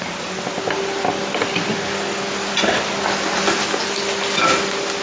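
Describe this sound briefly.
Scattered knocks and clinks of a wooden stool and studio gear being handled.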